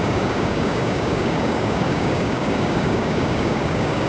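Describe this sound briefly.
Small waterfall pouring into a river pool: a steady rush of falling water.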